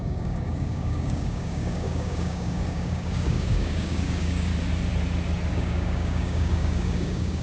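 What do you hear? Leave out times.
PDQ ProTouch Tandem car wash heard from inside a car's cabin: a steady low hum.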